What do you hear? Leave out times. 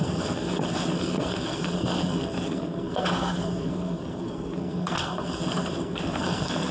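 A spatula stirring thick, cooking hot-process lye soap in a crock pot: faint scraping and churning with a few light clicks against the crock.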